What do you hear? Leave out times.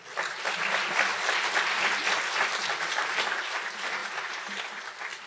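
Audience applauding.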